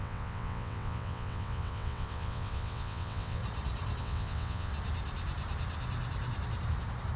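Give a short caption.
Steady low rumble.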